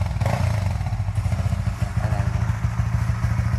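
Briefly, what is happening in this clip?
Honda Winner 150's single-cylinder engine running through a Z1000-style aftermarket muffler with a car-type expansion chamber on the header pipe, which gives it a deep, warm note.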